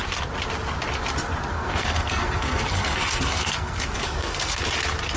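Clear plastic sleeve and paper sticker sheets crinkling and rustling as they are handled and slid together, in quick irregular crackles that come thickest about halfway through and again near the end.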